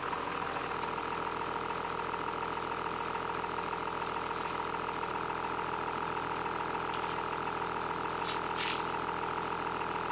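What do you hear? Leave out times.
John Deere 6510 tractor's diesel engine idling steadily, heard close up from its front-end loader, its note shifting slightly a few times.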